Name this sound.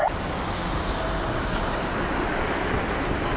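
siren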